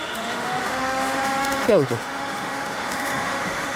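Small battery-powered fan switched on: its motor whine rises as it spins up over about the first second, then runs steady with a rush of air. The air is blowing onto the grill's charcoal.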